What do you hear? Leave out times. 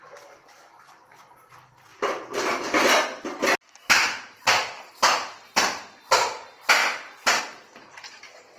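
Goat tripe being scrubbed by hand on a plastic cutting board: a wet rushing scrub.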